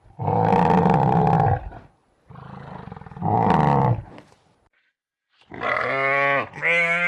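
Two long, hoarse bellows from a buffalo, then two bleats from a sheep near the end.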